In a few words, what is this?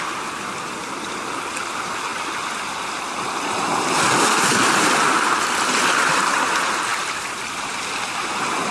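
sea waves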